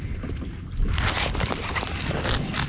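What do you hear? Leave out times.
Steady low rumble of wind and water around a fishing kayak, with sharp hard clicks from the angler's gear.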